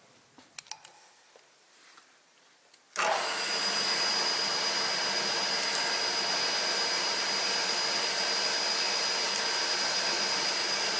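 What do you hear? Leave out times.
A few light clicks.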